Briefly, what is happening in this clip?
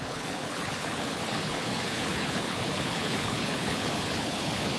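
Ocean surf breaking on a rocky shore and washing over rock shelves and pools: a steady rushing of water that swells and eases with the waves.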